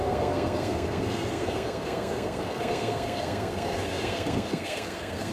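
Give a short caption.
Steady turbine whine over a low rumble from machinery running around a parked airliner on the apron.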